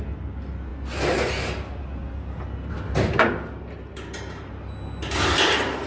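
Galvanized steel studs scraping metal on metal as they are slid and set into the top track, three short scrapes with a steady low hum underneath.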